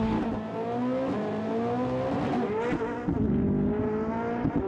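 Koenigsegg Jesko Absolut's twin-turbo flat-plane-crank V8 driven hard on a track. Its pitch climbs several times, dropping between the climbs as the gears change and the throttle lifts, with some tyre squeal.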